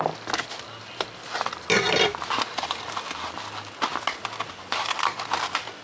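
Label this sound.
hobby knife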